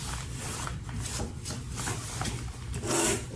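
Soft, irregular rubbing of a hand stroking a Yorkshire terrier's freshly clipped coat, with small scrapes and one louder brief rustle near the end.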